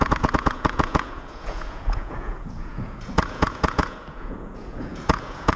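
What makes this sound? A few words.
airsoft gun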